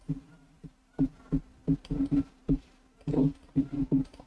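Computer mouse and keyboard clicking: a dozen or so short, irregularly spaced clicks.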